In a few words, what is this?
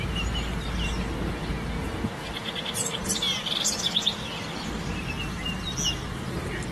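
bird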